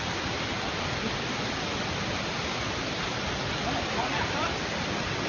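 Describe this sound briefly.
Steady rush of flowing water.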